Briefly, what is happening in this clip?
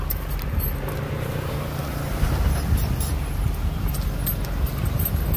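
Nissan March hatchback's small petrol engine running at low speed as the car drives through tall grass.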